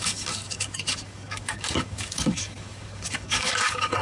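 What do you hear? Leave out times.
Red double-sided adhesive tape being pulled off its roll and pressed along a cardstock flap.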